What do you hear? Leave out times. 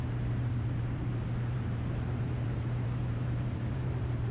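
Piper Turbo Saratoga's turbocharged six-cylinder engine and propeller in steady cruise: a constant loud drone with a strong low hum, under a rush of air noise.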